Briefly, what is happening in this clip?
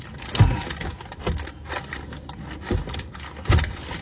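A plastic bag crinkling and rustling in a gloved hand as it is worked around an oil filter to catch the draining engine oil.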